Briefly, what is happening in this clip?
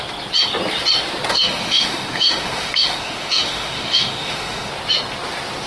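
Black-winged stilt calling.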